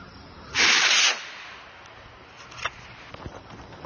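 Estes model rocket motor igniting and firing on launch: a short, loud rushing hiss about a second in that lasts about half a second, then trails off as the rocket climbs away.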